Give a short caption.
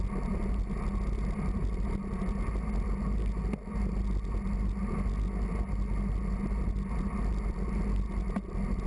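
Wind buffeting the microphone of a camera mounted on a road bike's handlebars while riding at speed: a loud, steady rumble.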